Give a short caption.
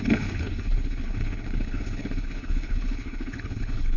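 Sport quad engine running under varying throttle while riding over leaf-strewn ground.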